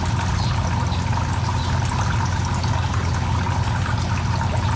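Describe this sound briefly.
Steady trickling, running-water noise over a low, unchanging hum, with a thin steady tone above it.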